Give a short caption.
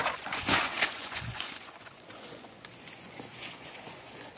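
Footsteps through grass and dry fallen coconut fronds, with palm leaves brushing and rustling as people push through them, and scattered irregular cracks and knocks.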